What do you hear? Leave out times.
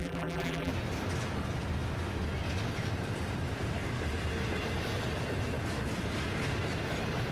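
Union Pacific double-stack intermodal train's container-laden well cars rolling past.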